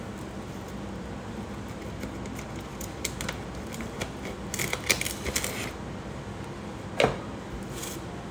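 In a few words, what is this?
plastic sheet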